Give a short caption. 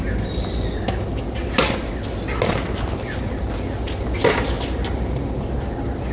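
Sharp knocks of a tennis ball on a hard court and racket, four in all at uneven gaps.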